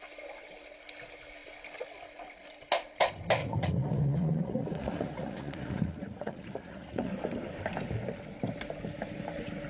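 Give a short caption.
Muffled underwater sound of a swimming pool with underwater hockey players moving through the water: a steady watery hiss under a faint steady hum, with scattered clicks.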